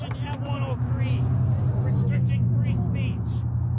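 A motor vehicle's low, steady engine hum, growing louder toward the middle and easing off near the end, with scattered voices over it.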